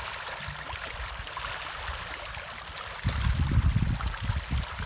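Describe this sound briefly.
Pangasius catfish splashing and churning the pond surface as they feed, a steady watery hiss. Several loud low rumbles break in at intervals.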